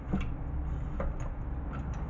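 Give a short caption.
Screwdriver prying and twisting at an aluminum piece on a CRT TV circuit board: scattered small metallic clicks and scrapes, over a steady low hum.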